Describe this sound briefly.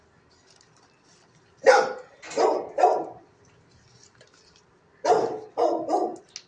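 A shelter dog barking in its kennel in clusters of two to four quick barks.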